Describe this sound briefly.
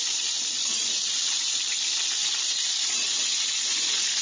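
Potato chunks frying in hot oil in a kadai, a loud, steady sizzle, with a metal spatula scraping the pan as they are stirred.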